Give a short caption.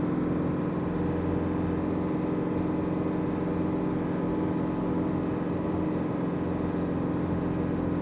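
Land Rover Defender 110's 300Tdi 2.5-litre four-cylinder turbodiesel engine running steadily under way, heard from inside the cab.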